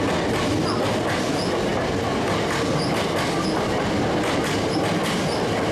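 Hankyu 8300 series electric train pulling out of the station, its cars rolling past with a steady rumble and repeated clicks of the wheels over rail joints.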